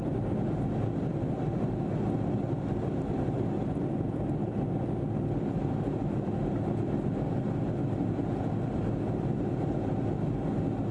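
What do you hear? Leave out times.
Airliner turbofan engines heard from inside the cabin, from a seat right beside them: a steady, unbroken drone with a few steady humming tones in it.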